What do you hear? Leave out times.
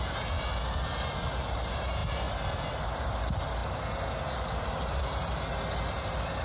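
Toy quadcopter (Lidl QC 360 A1) flying, its four small motors and propellers giving a steady, thin buzz like a mosquito.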